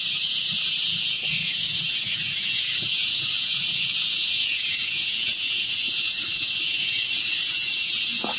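Shrimp, squid and raw beef slices sizzling steadily on a hot griddle pan as more beef is laid on with metal tongs, with a faint tap near the end.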